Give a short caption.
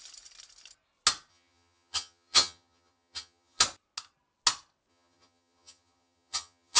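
A steel punch is hammered against a pressed-steel tricycle wheel rim: about eleven sharp metallic strikes in irregular groups, tapping a dent or bend out of the rim. Before the strikes there is a faint hiss as the wheel spins on a wooden dowel.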